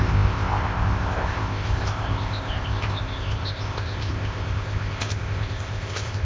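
Outdoor street ambience: a steady low rumble, with faint bird chirps from about one and a half to three seconds in and a few light clicks.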